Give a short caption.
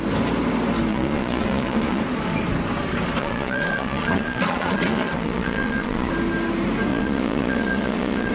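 JCB backhoe loader's diesel engine running and changing pitch as it works under load.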